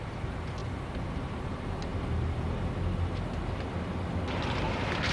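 Steady low rumble of a car's engine and tyres heard from inside the cabin while driving, with a few light clicks and rattles about four and a half seconds in.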